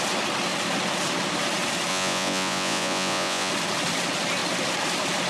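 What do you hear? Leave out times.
Steady rush of water gushing from a fish-stocking truck's large discharge pipe and splashing into a lake as live trout are flushed out.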